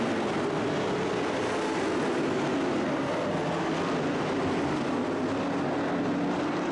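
A pack of dirt-track stock race trucks racing, their engines running together in a loud, steady din with several held pitches.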